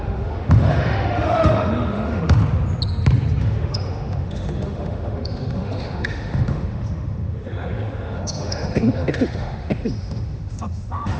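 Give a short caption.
Basketball being dribbled on a hardwood gym floor, with sharp bounces, short high squeaks and players' voices ringing in a large hall.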